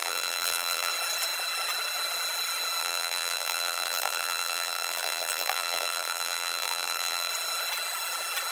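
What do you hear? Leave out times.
Epson inkjet printer running steadily with a thin high whine.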